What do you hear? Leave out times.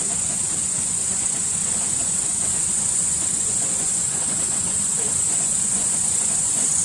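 Outdoor insect chorus.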